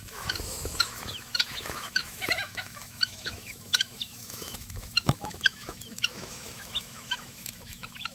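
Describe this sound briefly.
A flock of chickens clucking and calling.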